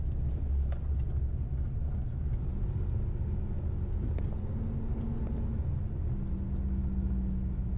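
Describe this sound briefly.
Diesel engine and road noise heard inside the cab of an Isuzu heavy rigid truck on the move. The engine note steps up and down several times as speed changes, with scattered clicks and rattles from the cab.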